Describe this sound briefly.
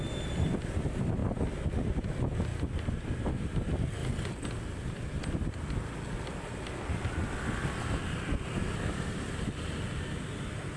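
Motorcycle ride heard from the rider's own bike: a steady low rumble of engine and wind on the microphone, with other scooters running close by.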